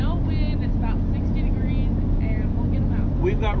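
Steady low engine and road drone heard inside the cab of an off-road recovery Jeep on the move, with voices talking over it.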